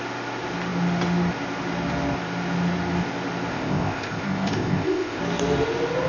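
TIG welding arc buzzing steadily as a steel nut is welded onto a steel turnbuckle tube, in several stretches with short breaks. Over the last couple of seconds a rising tone comes in.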